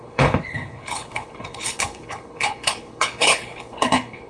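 Glass mason jar being opened and a metal spoon handled against glass and dishes: a string of sharp clinks and clanks, the loudest about half a second in.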